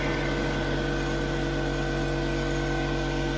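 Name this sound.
table saw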